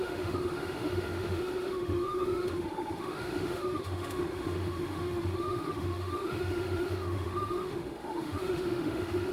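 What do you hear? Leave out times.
CNY E900 computerized embroidery machine stitching a design: a steady motor hum with a whine that keeps stepping between two pitches.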